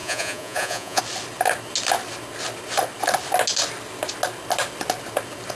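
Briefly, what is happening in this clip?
Irregular sharp clicks and clacks of hard plastic: a poodle puppy nosing and pawing at a plastic treat puzzle toy, knocking its lids and shifting it about.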